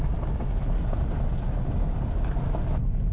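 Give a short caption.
Honda Civic driving on a dirt road, heard from inside the cabin: a steady low rumble of tyres and engine with a few faint ticks.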